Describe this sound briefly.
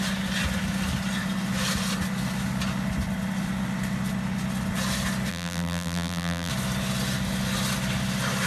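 Tractor engine running steadily under load as it drives a mechanical olive-pruning head along the hedgerow.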